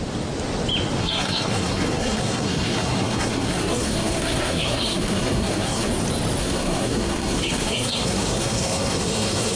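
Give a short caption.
Steady rush of moving water, with short high bird chirps scattered through it.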